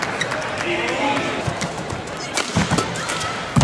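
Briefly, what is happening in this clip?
Badminton rally in an arena.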